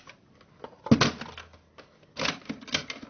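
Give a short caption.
Plastic clicks, knocks and rattles of a Nerf Recon blaster and its clip being handled while loading a dart.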